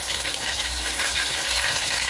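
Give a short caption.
Food frying in hot oil.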